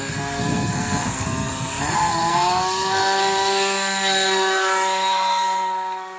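RC model airplane's engine running up under throttle for takeoff: its pitch rises about one and a half seconds in and then holds steady as the plane lifts off and climbs, easing slightly near the end.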